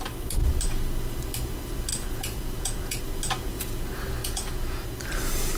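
A computer mouse clicking a dozen or more times at uneven intervals, quietly, with one soft low thump on the desk about half a second in.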